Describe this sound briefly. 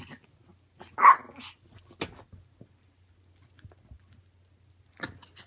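Chihuahua giving two short play barks.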